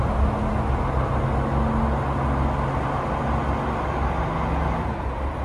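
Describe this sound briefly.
KiHa 40 and KiHa 47 diesel railcars idling at a station platform, a steady low engine rumble.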